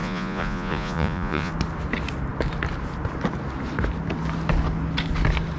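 Footsteps of hikers climbing a rocky trail: irregular scuffs and sharp clicks of shoes on stone steps and dirt, the sharpest about four seconds in.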